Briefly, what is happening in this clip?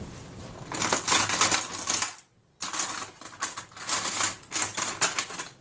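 A few light clicks and a single knock.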